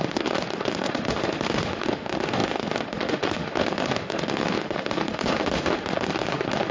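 Fireworks finale barrage: aerial shells bursting in a dense, rapid, unbroken string of bangs and crackles, many per second.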